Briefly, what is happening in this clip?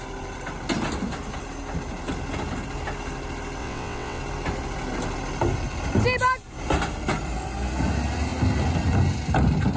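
Side-loader garbage truck's diesel engine running as it stops and starts along the kerb collecting wheelie bins, with its hydraulic lifting arm working.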